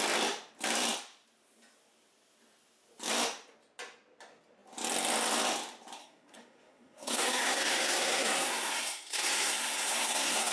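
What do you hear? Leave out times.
Pneumatic air hammer with a chisel bit cutting through the rusted sheet steel of a 1963 Chevy C10 door bottom.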